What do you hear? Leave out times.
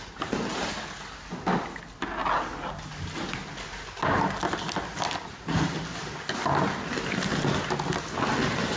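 A string of short rustling, scraping noises with several sharp knocks.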